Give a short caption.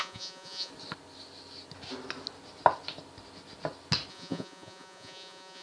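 Wooden rolling pin rolling out chapati dough on a floured worktop: soft rubbing and scraping, with irregular sharp taps as the pin is lifted, set down and moved across the dough.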